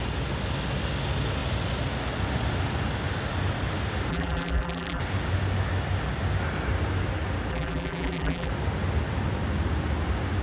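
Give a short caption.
Scania R480 hook-lift truck's six-cylinder diesel engine idling steadily.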